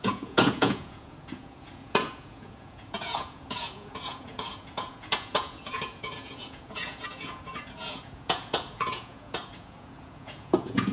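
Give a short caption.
A metal ladle scraping and clanking against a wok as rice is stir-fried, in quick irregular flurries of strikes.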